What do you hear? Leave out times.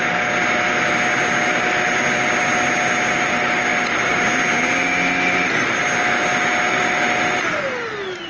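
Shark Apex upright vacuum running steadily with a high whine and a rubbing noise, typical of something caught in the brushroll.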